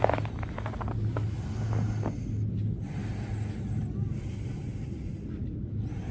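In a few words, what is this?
footsteps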